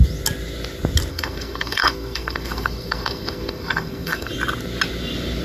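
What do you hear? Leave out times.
Small metal carburetor parts being handled and fitted by hand onto an OKO 28 mm flatslide carburetor.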